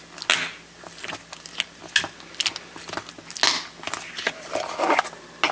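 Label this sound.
noise putty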